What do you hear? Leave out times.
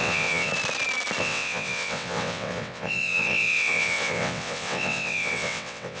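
Bright Star 2309 Penetrator 800-shot barrage firing rapidly: a fast run of shots, many trailing short whistles that fall slightly in pitch. The volleys come in bursts with a few brief pauses between them.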